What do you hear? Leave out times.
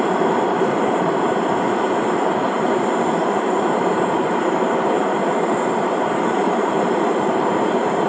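Steady hissing from a portable gas camp stove and the batter frying in the pan on it, unbroken throughout.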